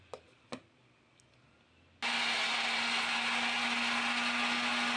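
Two clicks as the lid goes onto the mixer jar, then an electric mixer-grinder switches on about two seconds in and runs loud and steady with an even hum, grinding coconut, roasted chana dal and dried red chillies into chutney.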